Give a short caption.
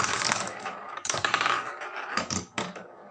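Marbles clattering into a wooden tray, clicking against the wood and each other in fast runs of clicks that pause briefly several times.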